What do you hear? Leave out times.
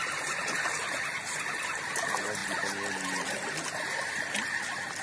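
River water lapping and trickling among the shoreline rocks, a steady wash of sound.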